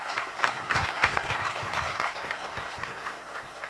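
Audience applauding, many hands clapping at the end of a speaker's talk; the applause is fullest in the first couple of seconds and thins out toward the end.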